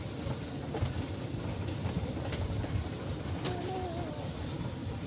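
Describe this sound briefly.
Steady rumble of a ride car rolling along its track.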